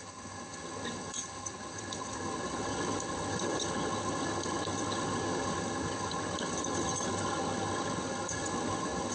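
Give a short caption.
Long fingernails being picked at and handled.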